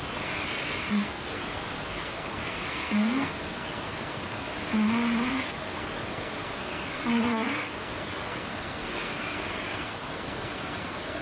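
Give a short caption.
Ragdoll cat snoring in its sleep.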